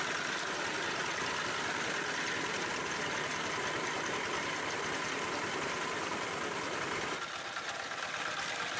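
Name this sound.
tractor engine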